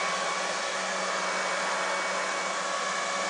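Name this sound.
leaf blower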